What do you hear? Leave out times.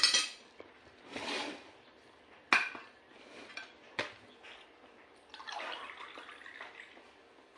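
Metal cutlery clinking and scraping against a dish a few times.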